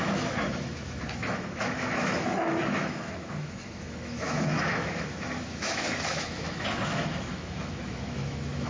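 Diesel engine of a demolition excavator running, with irregular louder surges of crashing and scraping as building rubble is worked.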